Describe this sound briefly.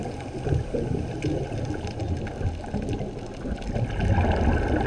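Muffled underwater water noise heard through a camera housing.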